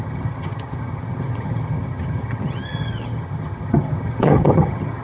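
A cat meows once, a single rising-and-falling call, about three seconds in. About a second later comes a short clatter of three or four sharp knocks, the loudest sound, as the small chainsaw lying on the ground is picked up.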